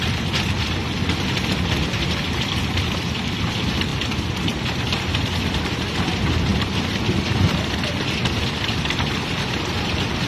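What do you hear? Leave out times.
Heavy rain mixed with hail falling on a yard and patio: a steady hiss with fine pattering impacts.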